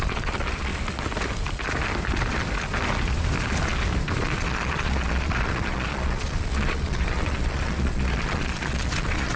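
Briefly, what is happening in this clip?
Mountain bike riding fast down a dirt singletrack: tyres rolling over rough ground with constant rattles and knocks from the bike over bumps, under a heavy rush of wind on the camera microphone.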